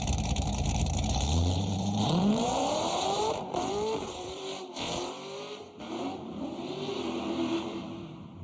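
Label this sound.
car exhaust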